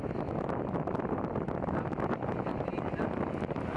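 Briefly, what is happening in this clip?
A moving vehicle's road and engine noise heard at an open side window, with air rushing past.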